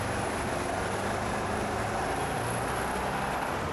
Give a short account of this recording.
Fullmoon on Istanbul, passing through a small quiet street, the sounds remain mainly behind the walls.